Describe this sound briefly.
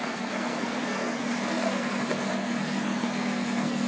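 Small sea waves breaking and washing in the shallows, a steady rushing wash.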